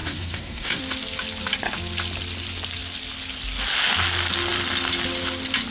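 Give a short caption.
Hot oil sizzling and spitting in a miniature steel pot as whole spices and sliced onions fry, with sharp clicks from a small spoon stirring. The sizzle swells in loudness a few times.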